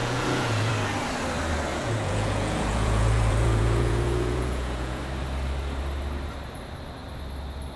Se aprecia uno de los lugares más tranquilos de la loma en horas de la noche